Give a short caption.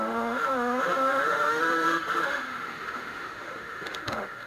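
Two-stroke Kawasaki KX motocross bike engine revving on the throttle, its pitch wavering up and down.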